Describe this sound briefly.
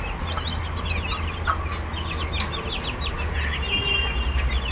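A cage full of aseel chicks peeping, many short high cheeps overlapping one another.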